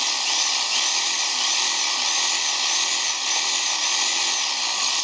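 Corded Milwaukee Sawzall's electric motor running at speed with its handle housing open, trigger held, in a test run of the newly wired cord and switch; it works. A whine in it rises and falls over and over, and it stops near the end.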